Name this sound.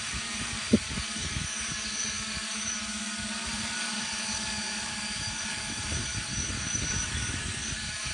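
quadcopter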